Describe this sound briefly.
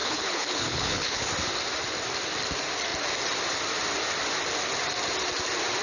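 Heavy rain falling, a loud steady hiss that shifts a little in tone a few times.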